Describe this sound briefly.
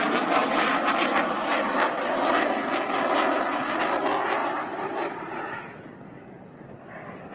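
A Dassault Rafale C fighter's twin M88 turbofan engines at high power, with a rough crackle and tones sliding down in pitch.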